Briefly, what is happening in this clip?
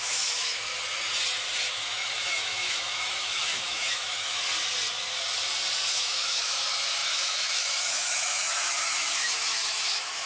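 Hand-held angle grinder with an abrasive disc running continuously against kemuning wood, shaping a badik sheath; the motor's whine dips and recovers as the disc bites into the wood.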